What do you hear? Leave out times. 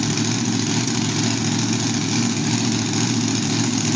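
Drag racing car's engine idling loudly and steadily.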